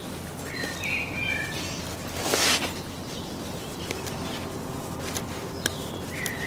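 Swiss Army knife blade shaving wood: one short scraping cut about two seconds in, with a few faint clicks later. A bird chirps twice in the background, once near the start and once near the end.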